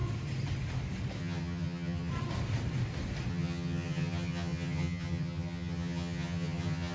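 Train running with a steady, loud low rumble, and a couple of brief faint tones, one near the start and one about two and a half seconds in.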